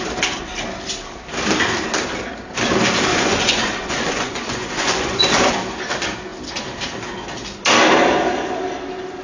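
Canaries fluttering and scrambling inside a small wire cage as a hand reaches in to catch one, with the wire and perches rattling in uneven bursts; a sudden louder burst comes about seven and a half seconds in.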